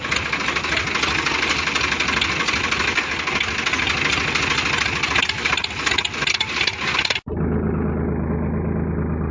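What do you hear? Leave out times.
Sonalika tractor engine running with its silencer removed, open exhaust, while the tractor is driven.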